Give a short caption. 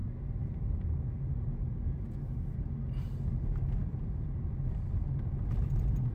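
Car cabin noise while driving at town speed: a steady low rumble of engine and tyres heard from inside the car.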